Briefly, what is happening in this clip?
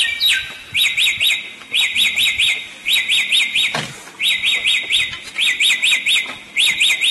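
Wild samyong songbird singing: a quick string of short, sharp repeated notes.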